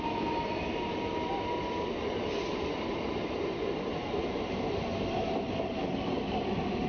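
Conventional-rake EMU local train running through a station at speed: steady loud rumble and clatter of the coaches' wheels on the rails. A thin whine fades out about two seconds in.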